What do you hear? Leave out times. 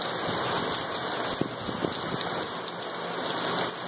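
Heavy rain falling steadily, a dense even hiss of drops hitting the ground, vehicles and roofs.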